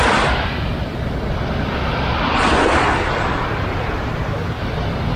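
Small waves washing up on a sandy beach, the hiss swelling and fading about every three seconds, over a low rumble of wind on the microphone.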